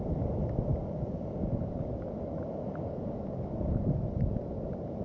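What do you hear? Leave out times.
Sea water washing and sloshing at the edge of a rocky tide pool, a steady low rush.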